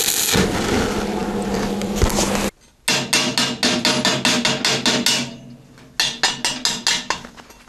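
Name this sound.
arc welding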